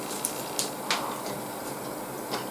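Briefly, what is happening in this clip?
A few light clicks and knocks.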